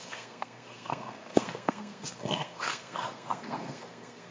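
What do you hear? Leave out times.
Two French bulldogs play-fighting, with irregular short growls and snorting breaths.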